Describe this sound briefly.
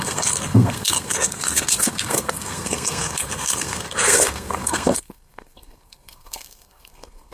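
Close-miked eating of crispy samosas, played at double speed: dense crunching and chewing of fried pastry.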